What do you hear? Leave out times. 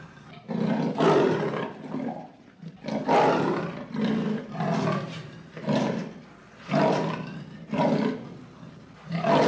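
Leopard roaring.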